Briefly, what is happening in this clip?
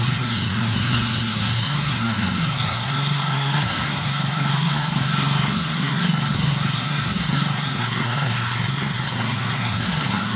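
Garden tiller's small Briggs & Stratton four-stroke engine running steadily under load as the tines churn the soil, its pitch wavering slightly. It runs properly on its repaired carburettor diaphragm.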